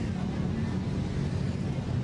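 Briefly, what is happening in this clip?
Steady low rumble of road traffic on a city street.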